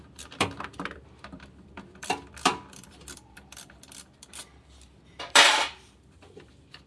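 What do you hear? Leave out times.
Ratchet wrench clicking in quick runs and metal tool clinks as the mounting bolts of a flood-damaged washing machine motor are worked loose.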